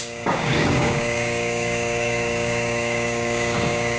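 A steady electric machine running in the workshop, a hum and whine made of several steady tones, that cuts off abruptly near the end.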